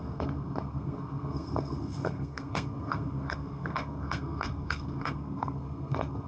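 Sticks of white chalk bitten and chewed close to the microphone: a series of sharp, dry crunches. They come a few at a time at first, then quickly one after another from about halfway through.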